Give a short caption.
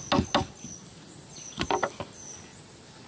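Bursts of sharp wood-on-wood knocks from a chunk of wood used as a mallet to tap short wooden poles into place, several quick strokes at a time.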